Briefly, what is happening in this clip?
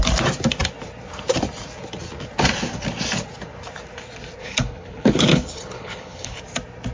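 Irregular clicks, taps and paper rustles from working cardstock on a self-healing cutting mat with a Carl Titanium paper trimmer: trimming a sentiment panel, moving the trimmer aside and setting the paper pieces down.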